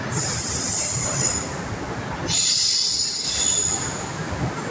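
Freight train's container wagons rolling past close by, their steel wheels squealing high on the rails in two spells of a second or more each, over the steady rumble of the wagons.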